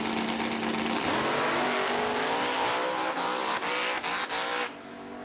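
Drag race car launching off the start line and accelerating hard down the strip, its engine note rising in pitch, with several brief dips in the sound. The sound drops away suddenly about four and a half seconds in.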